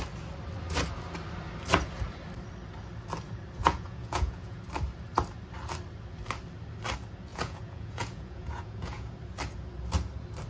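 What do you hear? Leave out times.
Kitchen knife chopping sweet potato leaves on a plastic cutting board.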